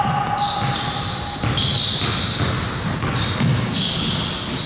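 Basketball game on a hardwood court: sneakers squeaking in many short, high-pitched chirps, with the ball bouncing and thudding underneath.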